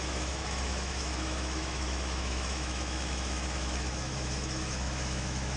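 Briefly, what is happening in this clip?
Ursus tractor's diesel engine running steadily under load, heard from inside the cab while it pulls a cultivator through the soil.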